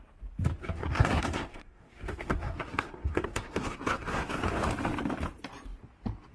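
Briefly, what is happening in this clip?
Plastic bags rustling and crinkling as hands rummage in a cupboard.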